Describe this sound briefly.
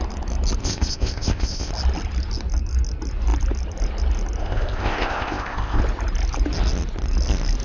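Spinning reel being cranked with a fine, rapid clicking as a hooked small sea trout is played in on a bent rod, over a steady low wind rumble on the microphone and soft water sounds.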